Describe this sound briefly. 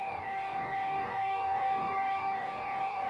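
RAS 74.25 CNC folding machine running, a steady mechanical hum with several constant whining tones.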